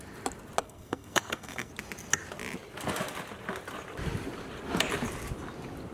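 Sharp clicks and knocks of fuel-line fittings being worked loose by hand on a quad's fuel tank, followed by rustling and bumps as the plastic fuel tank is handled and lifted off the frame.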